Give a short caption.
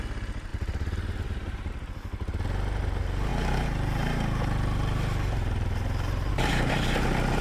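Motorcycle engine running while the bike is ridden.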